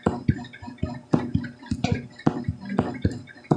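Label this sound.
clicking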